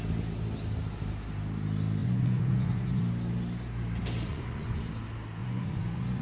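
A piston engine running steadily at low speed, a low hum made of several steady tones that fades slightly in the middle and comes back.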